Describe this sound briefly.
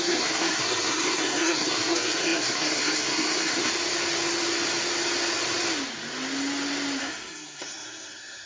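Vitamix blender motor running steadily at high speed with a strong whine.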